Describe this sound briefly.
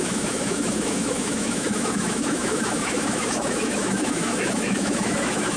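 Steady low hum and hiss of room background noise, with no distinct events.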